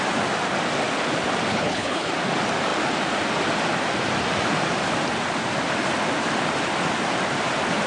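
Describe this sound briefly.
Rushing water of a swollen stream, running steadily: the creek is carrying much more water than usual.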